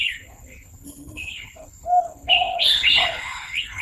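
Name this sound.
bulbul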